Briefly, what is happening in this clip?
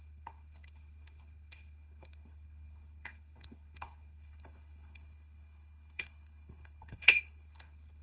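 Silicone spatula stirring and scraping thick pumpkin puree in a stainless steel saucepan: scattered clicks and taps as the spatula meets the pan.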